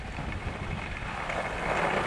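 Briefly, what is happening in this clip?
Skis sliding and scraping on groomed snow during a downhill run, with wind rushing over the microphone.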